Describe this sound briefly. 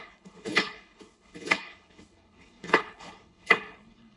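Kitchen knife slicing onion halves on a wooden cutting board.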